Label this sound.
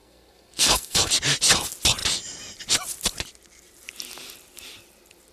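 laughter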